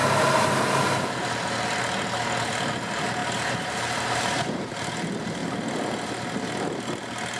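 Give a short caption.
Bizon Z056 combine harvester running while harvesting: a steady engine and threshing-machinery drone with a high whine.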